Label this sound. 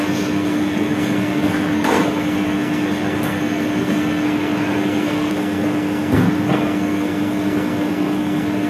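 machine hum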